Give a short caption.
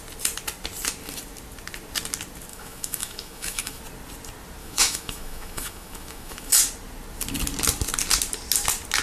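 Thin plastic card sleeve crinkling and ticking as fingers pick at the sticker that seals it, with three louder sharp snaps.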